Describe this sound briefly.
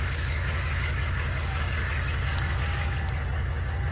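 M998 Humvee engine idling steadily with an even low throb while it warms up.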